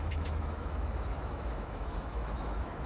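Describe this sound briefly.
Low, steady rumble of a DB V60 diesel shunting locomotive running in the distance.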